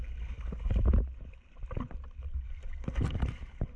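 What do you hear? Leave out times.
Sea water rushing and splashing over a surfboard and the action camera mounted on its deck as the board moves through waves, with a deep rumble and many short splashes throughout.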